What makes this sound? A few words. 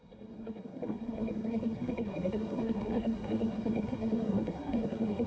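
steam whistle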